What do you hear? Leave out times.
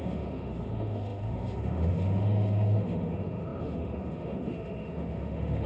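Diesel express train running, heard from inside the passenger car: a steady low drone of engine and running noise.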